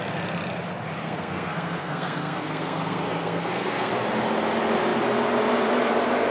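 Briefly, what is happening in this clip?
A pack of hobby stock race cars' engines running at speed as the field passes, a continuous mixed drone of many engines.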